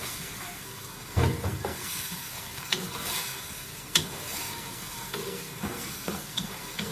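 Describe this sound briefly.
Wooden spatula stirring and scraping diced carrots, peas and chicken around a stone-coated frying pan, with irregular knocks of the spatula against the pan over a soft, steady sizzle on low flame.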